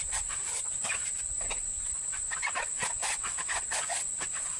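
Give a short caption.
A bolo knife chopping whole mature coconuts open.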